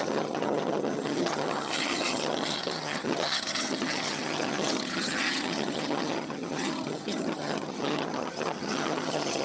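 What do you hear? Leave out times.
Several small-bore motocross bikes racing, their engines revving up and falling away in pitch as they accelerate and back off over the jumps.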